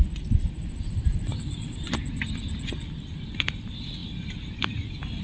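Outdoor ambience: a steady low rumble with a few soft thumps in the first second and a half, and scattered faint high chirps and clicks.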